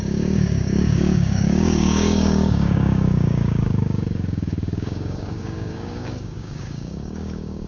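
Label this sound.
dirt bike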